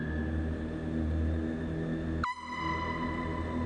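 Handheld canned air horn blown in one loud, held blast starting about two and a half seconds in, over the steady low running of a 2003 Kawasaki ZX-6R 636's inline-four engine inside a concrete parking structure.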